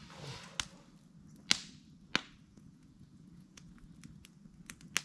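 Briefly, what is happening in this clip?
Wood campfire crackling, with four sharp pops from the burning wood.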